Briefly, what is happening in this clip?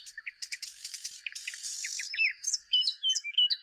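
Fresh green grass rustling and snapping in loud bursts as it is pulled up and handled, over a faint steady high whine.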